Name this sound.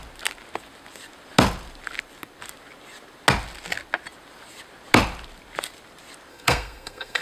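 axe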